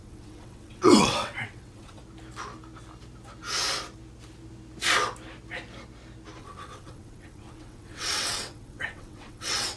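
A man's sharp, forceful breaths as he strains to press a heavy dumbbell from the floor: a loud grunt that drops in pitch about half a second in, then several hard exhales a second or two apart.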